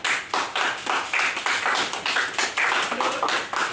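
A small group of people applauding with quick, irregular hand claps that overlap one another, starting suddenly.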